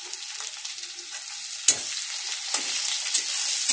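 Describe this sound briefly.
Chopped onions frying in hot oil with cumin seeds in a steel kadai, a steady sizzle.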